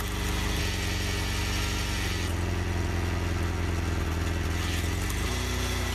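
Engine-driven twin-wedge log splitter running steadily, a continuous mechanical drone; its note shifts a couple of times as the rams cycle.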